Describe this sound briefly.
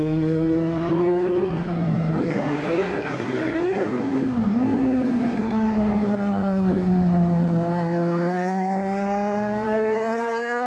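Race car engines revving hard through the gears as the cars lap the circuit. The engine note climbs and falls back again and again, rising in steps through the upshifts and sagging as the cars brake for the corners.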